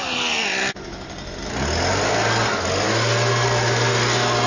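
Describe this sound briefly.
Handheld leaf blower running at full power, its steady whine dipping briefly several times as the trigger is eased.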